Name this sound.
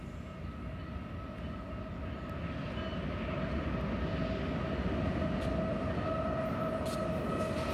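freight train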